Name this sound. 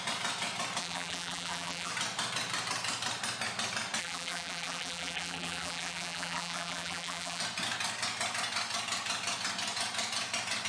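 motorcycle engine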